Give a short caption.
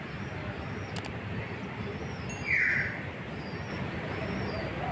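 Birds calling.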